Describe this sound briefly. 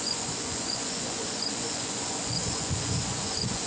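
Crickets chirping.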